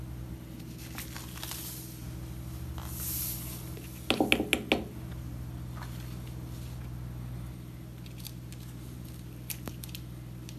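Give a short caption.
Protective backing paper being peeled off a sand-art board's adhesive sections, faint.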